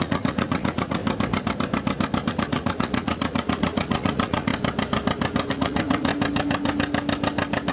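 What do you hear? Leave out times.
An antique Farmall tractor's engine running steadily under load as it drags a stone boat.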